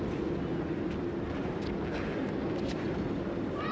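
Steady background murmur of a large sports hall with spectators, with a few faint taps. A shouted voice, the kind of kiai an attacker gives, starts right at the end.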